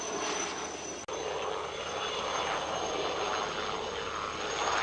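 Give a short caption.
Helicopter flying low while spreading fertiliser from an underslung bucket: rotor beating over a steady high whine.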